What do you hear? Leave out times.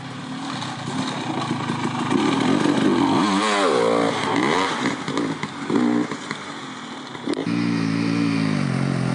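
Dirt bike engines revving hard, pitch climbing and dropping as the riders work the throttle and shift. Several separate clips are spliced together.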